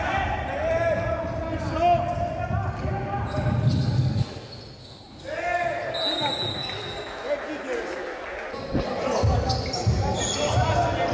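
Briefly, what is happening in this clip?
A basketball being dribbled on a wooden court during play, repeated thuds echoing in a large gym. Players' voices call out over it.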